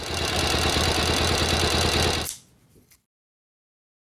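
Sewing machine running fast, a rapid even patter of stitches over a low motor hum, then stopping with a sharp click about two and a half seconds in.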